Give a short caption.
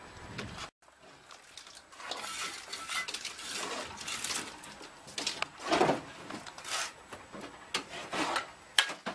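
Sharp clinks and knocks of a brick hammer striking clay bricks as they are trimmed and set, at irregular intervals, some strikes ringing briefly.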